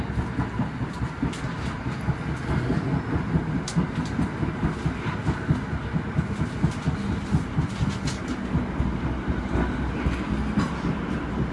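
Southeastern Class 465 Networker electric train running on the rails, a steady low rumble with scattered sharp clicks.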